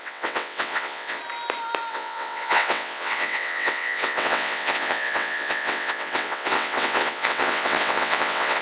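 Aerial fireworks going off in quick succession: sharp bangs and crackling, with held whistling tones from about half a second in and again from about three seconds in, and the crackling growing denser near the end.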